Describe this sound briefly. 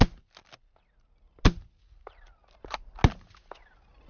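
12-gauge shotgun shots at a dove hunt.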